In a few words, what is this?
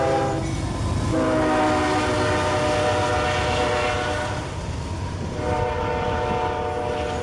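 freight train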